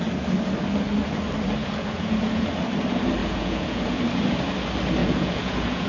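HO-scale model train running past close by: a steady rumble of small metal wheels on the rails with a low, wavering hum from the drive. It grows louder as the train comes near.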